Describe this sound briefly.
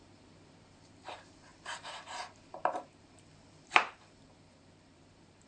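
A chef's knife cutting a pickled cucumber on a wooden cutting board, the blade knocking on the wood with each cut. The first cuts are slow and widely spaced.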